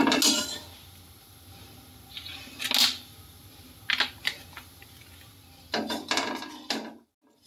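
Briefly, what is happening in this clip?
Flat metal spatula scraping and stirring milk in a metal kadai.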